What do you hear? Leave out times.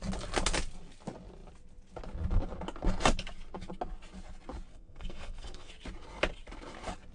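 Cardboard blaster box of Panini Mosaic basketball cards being torn open and its packs ripped, with wrappers crinkling in irregular rasps and sharp clicks.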